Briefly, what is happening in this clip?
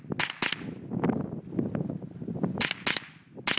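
Rifle gunshots fired in quick pairs (double taps): six pairs, with a short pause after the third pair.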